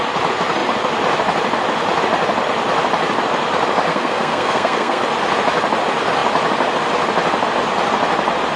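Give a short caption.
Taiwan Railways EMU3000 electric multiple unit passing, its wheels running on the rails with a steady rushing noise.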